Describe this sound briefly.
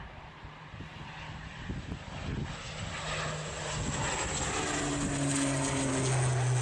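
Dornier 328 twin-turboprop at takeoff power on its takeoff run and lift-off.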